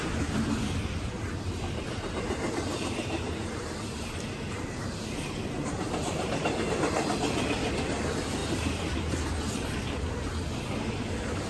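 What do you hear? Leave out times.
Train rolling past at close range, a loud, steady rumble of wheels on rail that goes on without a break.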